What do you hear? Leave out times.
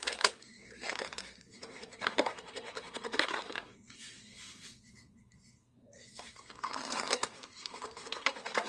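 Dry, brittle baked white chunks being crushed in a plastic tub under the bottom of a container.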